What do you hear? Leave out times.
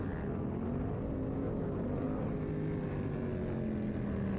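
Honda Grom motorcycle engines running under way.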